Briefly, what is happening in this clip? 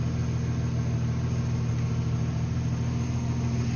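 A MerCruiser inboard boat engine idling steadily.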